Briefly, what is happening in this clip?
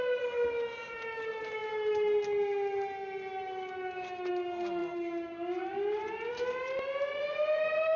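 Outdoor warning siren wailing.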